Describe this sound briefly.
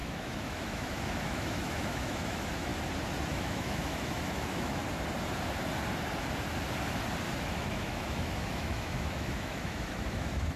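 Heavy storm surf, waves of 20 to 30 feet, breaking continuously against rocky cliffs and washing through the rocks. Low gusts of wind buffet the microphone.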